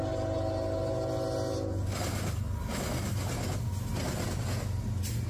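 A CSX diesel locomotive's horn sounds a steady chord for about the first two seconds over the low rumble of its engine. Then the locomotive passes close, its engine rumbling and its wheels pounding across the railroad diamond crossing in repeated sharp bangs.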